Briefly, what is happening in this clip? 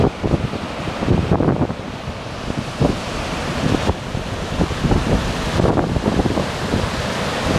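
High river water rushing over a low overflow dam and churning below it, a steady noisy wash, heavily buffeted by strong wind on the microphone in irregular low gusts.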